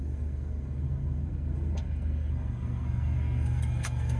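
Car engine running with a steady low hum, heard from inside the cabin as the car rolls slowly forward, with two short sharp clicks about two seconds apart.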